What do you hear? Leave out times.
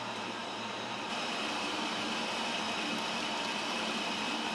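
Millermatic 135 MIG welder's wire-feed drive motor running steadily while the gun trigger is held, feeding wire off the spool through the drive roll into the gun liner.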